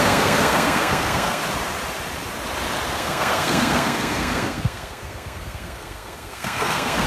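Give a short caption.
Sea surf breaking and washing up a sandy beach.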